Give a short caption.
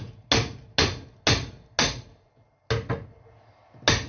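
Repeated hammer blows on the seized piston and gland of a rusty Massey Ferguson GC2310 loader hydraulic cylinder, knocking them out.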